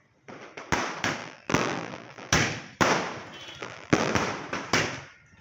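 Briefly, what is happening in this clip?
Multi-shot aerial firework cake (sky shot) firing.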